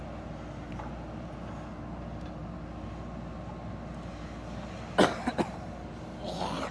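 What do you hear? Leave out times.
JCB backhoe loader's diesel engine running steadily under load as it digs and loads soil.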